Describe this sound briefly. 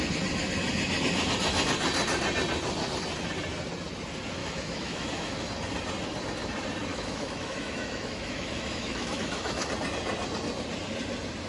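Freight cars of a mixed manifest train rolling past at speed: a steady heavy rumble of steel wheels on rail, with rhythmic clacking over the rail joints.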